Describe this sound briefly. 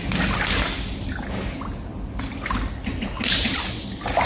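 Water sloshing and splashing in short, irregular bursts as a foul-hooked crucian carp struggles on the line.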